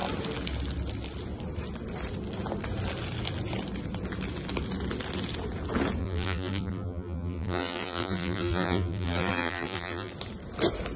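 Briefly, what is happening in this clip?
Crunchy bead-filled slime being stretched, squeezed and pressed by hand, crackling and popping steadily.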